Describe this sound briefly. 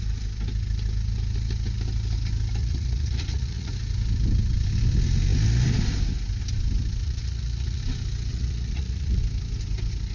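First-generation Land Rover Discovery engine pulling under load up a steep rock slab, running low and steady.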